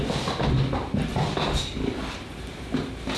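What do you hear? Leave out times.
A person moving about in a chair at a wooden table.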